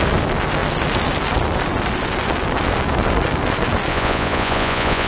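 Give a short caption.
Wind rushing over a helmet-mounted camera's microphone on a moving motorcycle.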